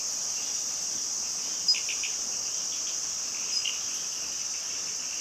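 Steady high-pitched insect chorus, with a few short, brighter chirps about two seconds in and again near four seconds.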